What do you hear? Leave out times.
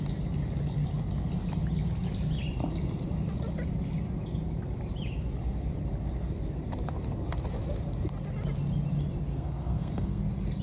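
Outdoor ambience: a steady low rumble under a continuous high-pitched trill.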